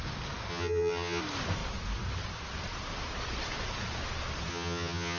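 Wind buffeting the microphone over sea water sloshing around a boat inside a sea cave, a steady low rumble. About a second in, a single short vocal hoot rises slightly and then falls in pitch.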